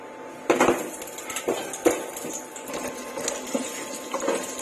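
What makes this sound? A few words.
frying pan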